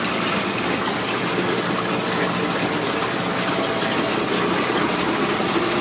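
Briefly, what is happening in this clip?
Steady gush and splash of circulating water in an aquarium's sump, with a faint steady low pump hum underneath.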